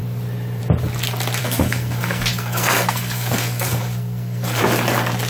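Plastic fish-shipping bags and the foil-lined insulated box liner being handled, giving a run of soft, irregular crinkles and rustles over a steady low hum.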